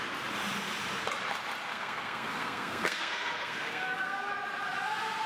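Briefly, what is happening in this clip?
Ice hockey play on a rink.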